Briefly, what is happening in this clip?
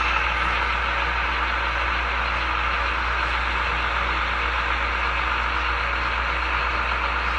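A SoundTraxx Tsunami 2 sound decoder in an HO scale GE 70-tonner model plays a diesel prime mover running steadily through the locomotive's small speaker. The locomotive is running light on level track while the decoder calibrates its nominal low-speed load level.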